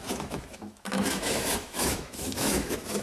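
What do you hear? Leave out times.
Corrugated cardboard shipping carton being cut along its side and pulled open by hand.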